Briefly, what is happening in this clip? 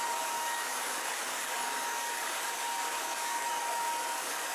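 ROIDMI NEO cordless wet-and-dry vacuum running steadily, a rushing motor noise with a thin high whine.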